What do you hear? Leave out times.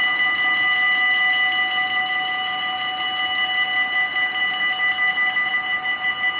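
Warning bells of a Dutch automatic half-barrier level crossing ringing fast and evenly, signalling an approaching train while the barriers lower.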